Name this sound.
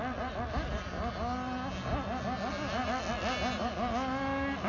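RC boat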